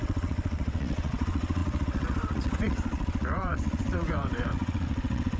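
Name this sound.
motorcycle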